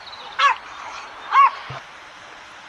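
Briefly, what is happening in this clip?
About seven short, sharp animal calls in quick succession, each rising and falling in pitch. The last of them is the loudest.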